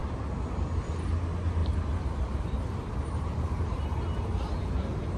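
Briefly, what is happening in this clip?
Steady city road traffic: a continuous low rumble of passing cars and buses, with no single event standing out.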